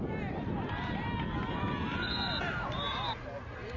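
Sideline spectators shouting and cheering during a football play: many overlapping raised voices over a steady low rumble. Two short, high, steady notes cut through, one a little past halfway and one near the end.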